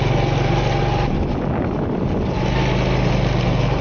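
Honda scooter engine running as it rides along, a steady engine note under road and wind noise. About a second in the engine note drops away for a second or so, then picks back up.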